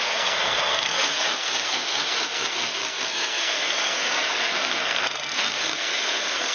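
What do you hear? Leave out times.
Electric rotary hammer with a pointed chisel bit, hammering without a break into a stone wall to chip out the lime mortar between the stones.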